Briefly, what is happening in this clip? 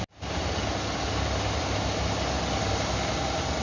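Heavy diesel truck engines pulling up a hill in low gear, a steady low drone.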